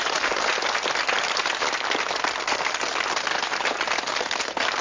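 A studio audience applauding: many hands clapping in a dense, steady stream.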